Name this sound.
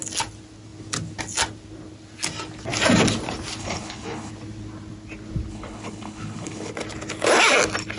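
plastic mould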